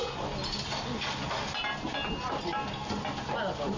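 Restaurant kitchen clatter: metal utensils, pans and dishes clinking and knocking in quick, irregular succession over food frying in pans, with a steady low hum underneath.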